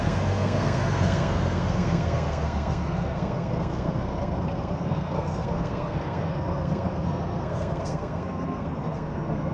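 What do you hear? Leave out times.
Double-decker bus running on the road.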